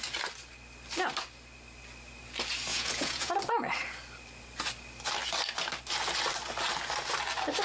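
Paper insert cards and packaging being handled: scattered light rustles and taps, busiest near the start and again over the last couple of seconds.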